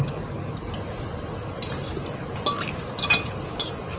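A metal fork clinking against a plate while eating spaghetti: a few light, separate clinks in the second half, the loudest about three seconds in.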